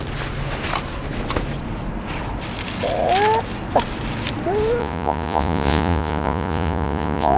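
A chicken clucking: three short rising calls, about two and a half seconds in, around four and a half seconds in and near the end, with fabric rustling and a few small clicks as a jacket is handled.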